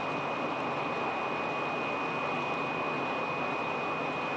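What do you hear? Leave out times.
Steady hiss with a constant high-pitched whine running through it.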